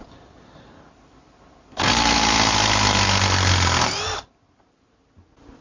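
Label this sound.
impact driver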